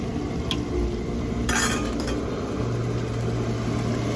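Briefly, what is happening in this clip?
Metal utensils clinking and scraping against an aluminium cooking pot as a tomato masala is stirred and served around, with a few sharp clinks standing out over a steady low background.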